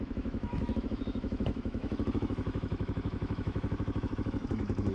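Motorcycle engine running steadily while riding along, its exhaust giving a quick, even pulsing beat.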